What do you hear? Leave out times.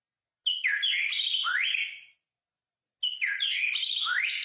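White-rumped shama (Medan murai batu) singing.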